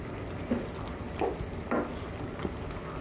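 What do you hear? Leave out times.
Wooden spatula stirring chicken pieces through a simmering yogurt curry in a pan: a steady bubbling sizzle under short wet scrapes of the spatula.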